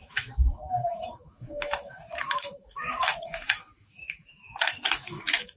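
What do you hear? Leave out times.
Plastic 3x3 Rubik's cube being turned by hand: short clicks and clacks of its layers snapping round, in quick clusters of a few turns with brief pauses. The turns are the repeated R' D' R D finishing sequence that brings the last-layer corners into place.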